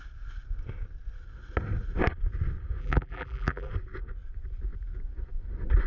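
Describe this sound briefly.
Sit-on-top kayak being paddled, heard close up from a camera on the boat: a steady low rumble with water sounds and a series of sharp knocks against the plastic hull.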